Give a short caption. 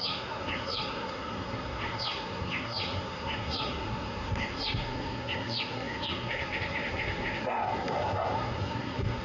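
Birds singing: short high chirps.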